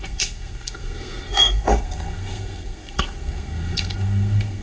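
Light metallic clinks and taps of small tools or parts being handled, about five in all, the loudest two close together near two seconds in, over a steady low hum.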